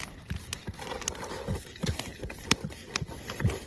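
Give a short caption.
Dog licking and lapping inside a metal camp cooking pot, a quick irregular run of wet smacks and tongue clicks against the pot.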